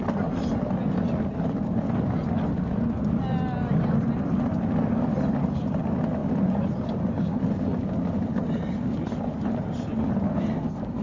Sint Servaasbrug, Maastricht, Niederlande - Bridge going up to let a ship pass through
A ship is passing on the Maas; the bridge goes up to let it through. Pedestrians can pass, while people with bikes have to wait.
Maastricht, Netherlands, September 2017